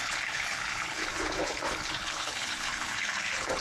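Sliced potatoes sizzling in hot oil in a frying pan over high heat as a slotted spatula turns them, scraping against the pan a few times.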